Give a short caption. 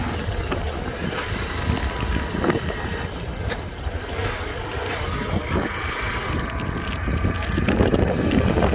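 Wind buffeting the microphone of a moving motorcycle, with the engine running underneath.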